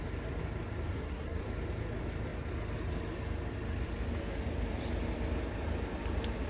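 Scania R tractor unit's diesel engine idling, heard as a steady low hum inside the cab. A few light clicks in the second half.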